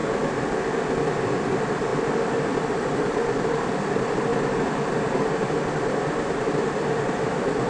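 Metal lathe running at a steady speed, its motor and headstock gearing humming evenly as the chuck spins.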